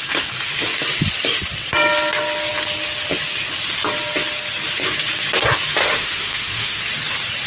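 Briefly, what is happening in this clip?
Onions, green chillies and freshly added garlic and ginger sizzling in hot oil in a wok, with a metal spoon stirring and scraping through them.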